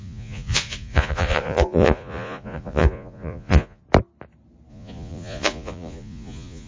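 Handling noise from a handheld recording device being grabbed and moved: a run of sharp knocks and clicks with rustling, loudest in the first four seconds. A moment of dead silence follows, then faint rustling with one more click.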